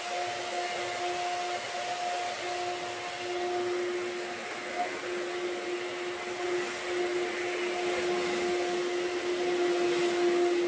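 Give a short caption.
Anway Clear Trak (Workhorse) upright vacuum cleaner running on a rug with a steady motor hum.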